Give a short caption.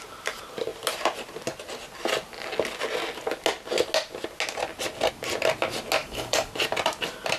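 Clear plastic blister packaging being handled and cut open: irregular crinkling and crackling of the plastic.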